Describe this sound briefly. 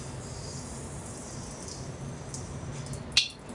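Hacksaw cutting through a copper water pipe.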